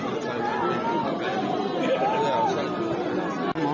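Football crowd on a terrace: many voices talking and calling out at once, with a long drawn-out shout about halfway through. The sound cuts out for a moment just before the end.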